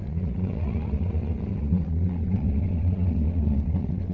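Car engine idling with a steady low exhaust rumble, with faint voices in the background.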